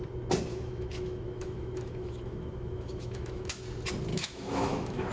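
Metallic clicks and clacks from an M1 Garand rifle's action being handled and readied: one sharp knock about half a second in, then a quick cluster of clicks near four seconds. A steady low hum runs underneath.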